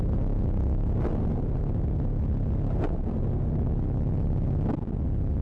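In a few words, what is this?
rumble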